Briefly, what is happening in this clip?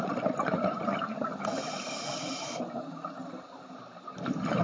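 Scuba diver breathing through a regulator underwater.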